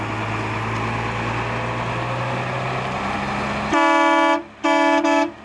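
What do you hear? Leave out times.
John Deere 250D Series II articulated water truck's diesel engine running steadily under the hiss of its water cannon spraying.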